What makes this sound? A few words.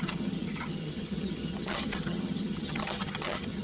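rifle bolt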